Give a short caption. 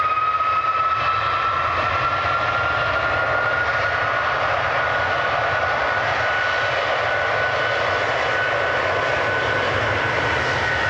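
Airbus A330 airliner's twin jet engines running at high power on the runway roll: a steady high whine over a hissing roar.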